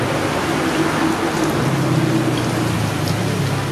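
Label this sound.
dogs eating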